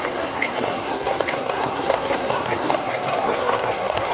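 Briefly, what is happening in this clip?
G-scale model train rolling along garden railroad track, heard from a car in the train: a steady rolling rumble of wheels on rail with light ticks at regular intervals.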